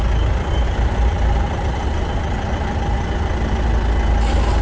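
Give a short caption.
Engine running steadily with a deep low rumble, matched to toy construction vehicles.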